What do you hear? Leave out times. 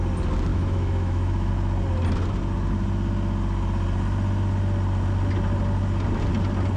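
Gehl skid steer engine running steadily, with a steady whine over its low rumble that dips briefly a few times as the machine is worked.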